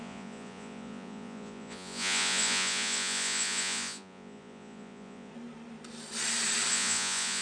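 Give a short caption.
Electric die grinder spinning a carbide burr in a port of a Lincoln V12 flathead engine block, grinding the metal to open up and blend the port. The tool runs at a steady whine and grows louder in two stretches as the burr bites.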